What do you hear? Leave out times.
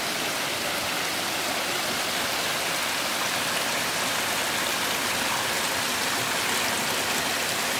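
A small waterfall splashing over rocks into a pool, a steady rush of water.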